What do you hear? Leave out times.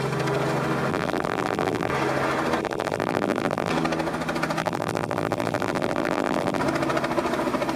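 Robinson R44 helicopter flying low as it comes in to land: a steady drone from its six-cylinder Lycoming piston engine and two-bladed rotor.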